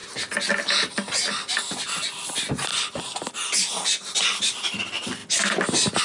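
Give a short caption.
Quick, airy panting and hissing breaths mixed with short vocal outbursts: a person reacting to the burn of extra-spicy noodles.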